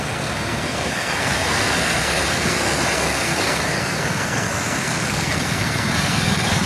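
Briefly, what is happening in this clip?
Motorbikes riding through floodwater on a street, engines running under the swish of water thrown up by their tyres, growing louder as they pass.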